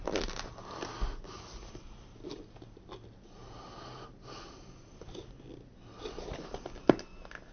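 Cardboard product box being handled and turned over in the hands: faint rustling and scraping of the packaging, with two sharp clicks near the end.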